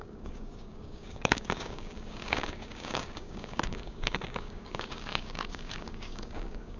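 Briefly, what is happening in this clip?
Reformed gym chalk being crushed and crumbled between the fingers in a tray of chalk powder: an irregular run of soft gritty crunches and crackles, with a few sharper snaps standing out.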